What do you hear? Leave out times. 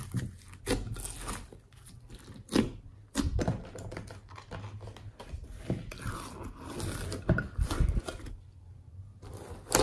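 Hands kneading and squeezing thick fluffy slime mixed with foam beads: sticky squelches and a run of irregular crackles and pops.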